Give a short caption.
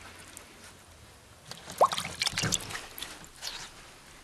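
Apples being washed by hand in a bowl of water: splashing and sloshing in several separate bouts.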